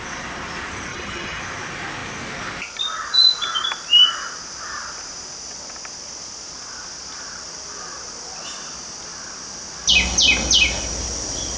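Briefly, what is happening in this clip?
A bird calling in bursts of rapid, sharp notes, about five to eight to a burst.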